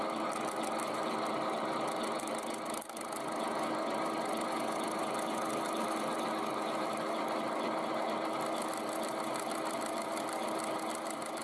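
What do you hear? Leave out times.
Milling machine running while its fluted cutter mills through the thin tinplate rim of a fish can under hand feed: a steady machine hum with a continuous grinding rasp of metal being cut. The thin, loosely clamped can is starting to vibrate under the cutter, as the operator feels it.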